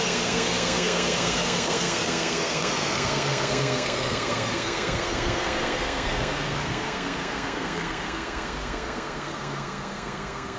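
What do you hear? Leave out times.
Altendorf F-45 sliding table saw started up.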